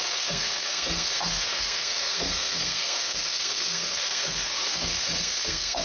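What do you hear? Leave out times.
Sliced onions sizzling in a non-stick frying pan on a gas hob, with a wooden spatula knocking and scraping against the pan as they are stirred.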